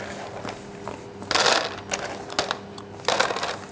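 Roasted pistachios being cracked out of their shells and the kernels dropped into a plastic tub: two short, loud rattling bursts, about a second and a half and three and a quarter seconds in, with scattered clicks between.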